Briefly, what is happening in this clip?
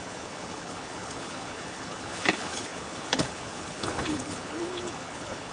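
Dry firewood sticks knocking against the stone hearth as they are laid in by hand: a few separate sharp knocks.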